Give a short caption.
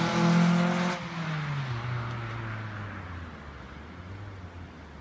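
Toyota Celica 1.8 VVT-i four-cylinder with a Japspeed aftermarket exhaust (dB killer fitted) and a K&N short ram intake, driving past while accelerating.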